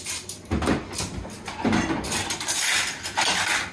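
Dishes and cutlery being handled, with irregular clinks, knocks and scrapes of crockery and metal utensils.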